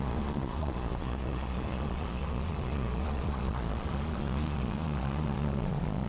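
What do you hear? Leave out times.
Road traffic: motor vehicle engines running steadily, their pitch rising and falling again and again as they accelerate and change gear.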